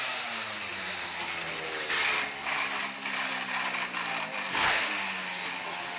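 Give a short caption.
Pocket bike's small two-stroke engine revving hard, its pitch rising and falling with the throttle as it rides.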